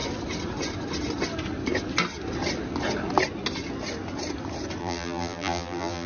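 A long stirrer working peanuts through thick melted jaggery in a heavy black iron wok, in quick repeated scraping strokes against the pan. There are a couple of sharper clacks about two and three seconds in.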